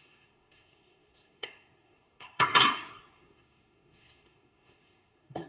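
A metal tawa (flat griddle pan) set down on the kitchen counter: a loud metallic clank with brief ringing about two and a half seconds in, with a few lighter knocks before and after.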